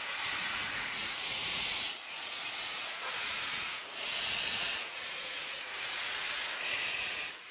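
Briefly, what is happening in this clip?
Peppercorn A1 three-cylinder steam locomotive 60163 'Tornado' venting steam from its open cylinder drain cocks.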